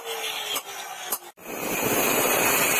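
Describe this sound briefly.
Angle grinder with a flap disc grinding the leaf-spring steel of a kukri blade: a motor whine over rapid scratchy strokes, the whine sinking in pitch shortly before it ends.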